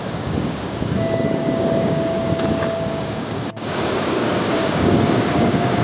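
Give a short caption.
Rushing white-water mountain river pouring over boulders, a loud steady roar.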